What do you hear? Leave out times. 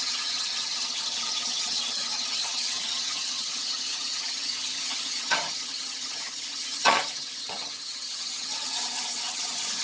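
Wood-Mizer LT15 bandsaw mill running without cutting: a steady hiss.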